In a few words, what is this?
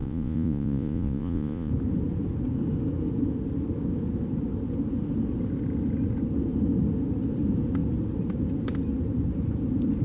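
fork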